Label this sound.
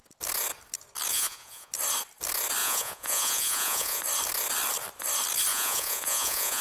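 ice skates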